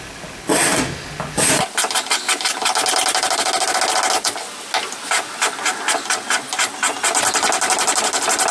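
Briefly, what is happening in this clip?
Sapele wooden body of a Japanese kanna plane rubbed on sandpaper laid flat, scraping.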